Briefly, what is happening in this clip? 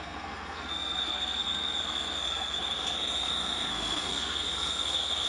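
Leopard 1 main battle tank's MTU V10 diesel running as the tank drives slowly forward on its steel tracks, getting louder as it comes closer.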